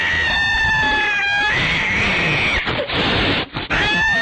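Cats yowling in long, drawn-out, wavering wails, loud throughout, with a short break about three and a half seconds in.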